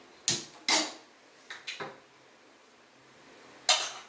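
A few sharp knocks and clanks as a non-stick kadai is set down and shifted on a gas stove's metal burner grate, mostly in the first two seconds, with one more sharp click near the end.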